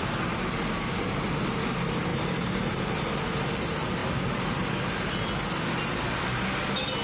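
Steady road traffic noise, the engines and tyres of buses and cars passing on a busy street.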